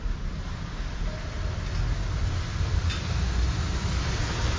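Wind rumbling unevenly on the microphone over a faint hiss of distant traffic, with a single sharp click about three seconds in.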